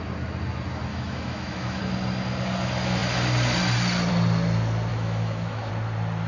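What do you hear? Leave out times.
A motorcycle engine running steadily at low revs while a pack of racing bicycles goes by.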